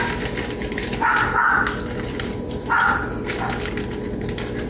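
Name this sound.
dishes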